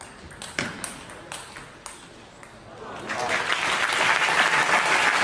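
Table tennis ball knocked back and forth in a fast rally: sharp clicks of ball on racket and table, two or three a second. From about three seconds in, the arena crowd breaks into loud applause and shouting that ends the point.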